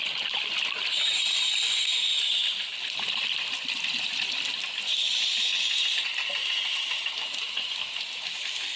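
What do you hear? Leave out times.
Scuba regulator breathing heard underwater: gushing, bubbling rush of divers' exhaled air bubbles.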